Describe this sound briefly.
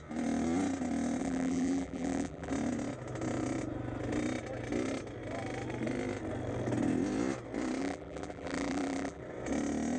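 Dirt bike engine heard up close while riding a motocross track, its pitch climbing and falling again and again as the rider works the throttle and gears.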